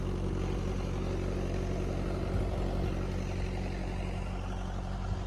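An engine running at a steady, even speed, which stops abruptly near the end.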